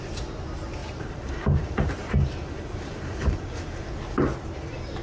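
Kitchen knife cutting through raw pork on a cutting board: about six separate knocks and thuds, the loudest a little past four seconds in.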